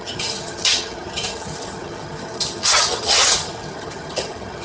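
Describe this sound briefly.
Dry, papery onion skin crackling as it is pried and peeled off the onion with a small knife, in short irregular crackles.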